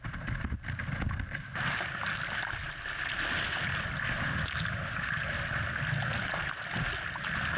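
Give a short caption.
Windsurf board planing fast over choppy water, picked up by a camera on the board's nose: wind buffets the microphone and water rushes and sprays.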